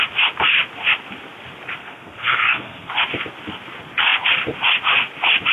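Whiteboard duster wiping across a whiteboard in quick back-and-forth strokes, about three or four a second, in three runs with short pauses between. It is faint, heard over a video call's narrow audio.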